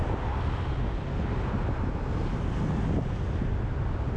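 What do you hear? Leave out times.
Scooter being ridden: a steady wind rush over the action camera's microphone, with the scooter's small engine running underneath at a fairly even pace.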